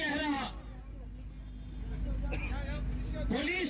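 A man's speech through a handheld microphone, broken by a pause of about two seconds, over a steady low rumble with faint background voices.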